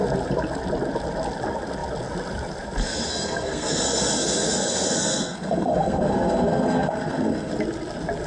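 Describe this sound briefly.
A scuba diver breathing through a regulator underwater.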